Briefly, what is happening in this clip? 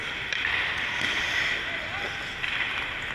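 Ice hockey skates scraping and carving across the rink ice, with a few sharp clacks of stick on puck as shots are taken.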